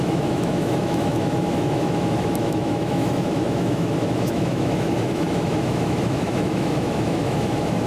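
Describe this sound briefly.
Steady cabin noise inside a Boeing 777-300ER airliner in flight: the low, even rush of its GE90 turbofan engines and airflow.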